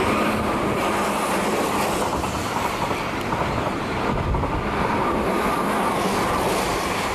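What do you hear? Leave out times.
Keihan 8000-series limited express train passing through a station at speed: a loud, steady rush and rumble of wheels on rail.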